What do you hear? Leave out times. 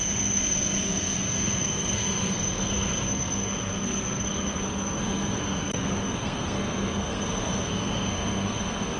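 E5-series Shinkansen train passing at speed close by, a loud steady rush of wheels and air.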